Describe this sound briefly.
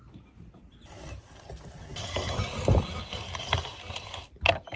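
Hand-cranked metal mincer grinding walnuts.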